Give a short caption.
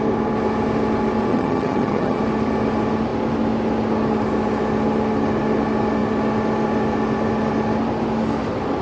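Kubota M4 tractor's diesel engine running steadily while the front loader raises a heavy rotary tiller on pallet forks.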